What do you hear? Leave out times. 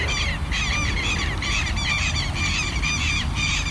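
Many birds calling at once in a continuous, chattering chorus, with a low rumble of wind on the microphone underneath.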